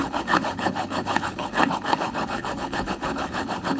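A steel kitchen knife drawn rapidly back and forth through a handheld IKEA knife sharpener, the blade grating against the sharpener in quick, even rasping strokes, about six a second, to put an edge on it.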